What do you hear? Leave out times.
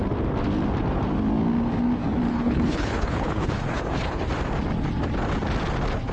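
Suzuki 450 dirt bike's single-cylinder four-stroke engine revving up and down under throttle while ridden.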